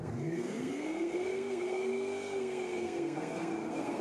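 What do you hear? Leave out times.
A Ford Mustang GT's 5.0 V8 revving in two long swells while the rear tyres spin in a burnout.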